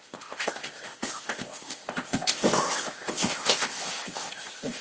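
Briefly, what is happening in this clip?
A golden retriever scrabbling against a door or window.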